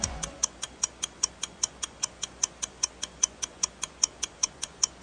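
Click-pen lip treatment being worked at its base to push the product up into the tip: a steady run of small sharp clicks, about five a second.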